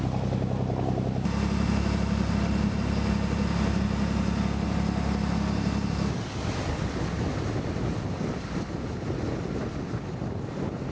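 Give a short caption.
Boat engine running steadily with a low hum.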